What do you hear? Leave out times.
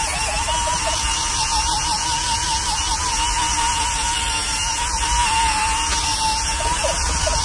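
Yellow cordless drill whirring as it is worked against wet stone to scrub it clean.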